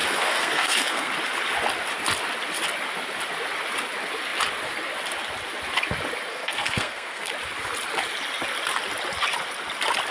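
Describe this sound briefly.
Shallow mountain stream running over rocks: a steady hiss of moving water, with scattered light knocks and clicks throughout.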